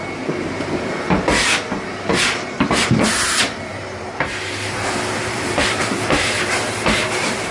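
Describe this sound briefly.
Carpet extraction machine's vacuum running steadily with a constant whine, its wand drawing air and water as the floor tool is pulled across the carpet in strokes.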